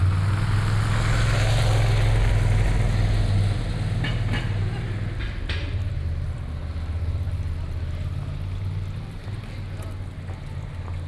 Pl. Forum de Cardeurs / Rue Venel, Aix-en-Provence, Frankreich - evening ambience, walk
early Monday evening ambience at Place de Forum des Cardeurs, short walk into Rue Venel
(PCM D50, OKM2)
Aix-en-Provence, France, 6 January 2014, ~18:00